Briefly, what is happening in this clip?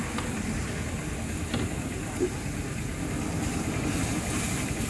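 Manchurian being stir-fried in a wok at a street food stall.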